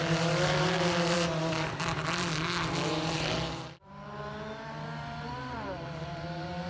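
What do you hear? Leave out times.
Off-road 4x4 race vehicles' engines revving under hard throttle, pitch rising and falling, over a haze of tyre and track noise with some clattering.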